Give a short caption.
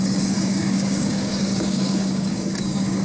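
John Deere 6215R tractor's six-cylinder diesel engine running at a steady pitch under working load, slowly getting quieter as it moves away, with a steady high hiss over it.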